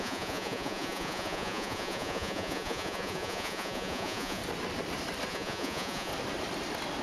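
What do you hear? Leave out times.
Nathan P5 five-chime air horn on a Norfolk Southern GE C40-9W locomotive blowing two long blasts for a grade crossing.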